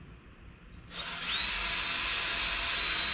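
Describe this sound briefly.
Cordless drill running against a rusty exhaust pipe, cleaning up around a cracked exhaust chamber to prepare it for welding.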